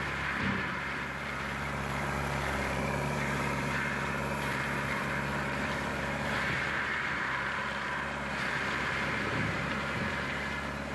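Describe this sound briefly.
Lamtrac LTR6125 tracked forestry mulcher running steadily, its diesel engine and Denis Cimaf 180D mulching head making a loud, even drone with only small dips in level.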